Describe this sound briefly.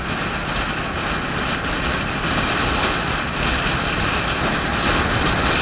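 Steady wind rush on the microphone and road noise of a vehicle driving along a highway.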